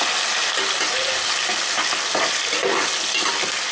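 Chopped onion sizzling as it fries in hot ghee, with a steady hiss. A spoon stirs it now and then, scraping the pot.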